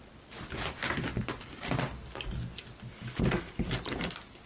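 Scattered small clicks and knocks of fingers pulling fried chicken legs apart and handling things on the table, with one louder thump about three and a half seconds in.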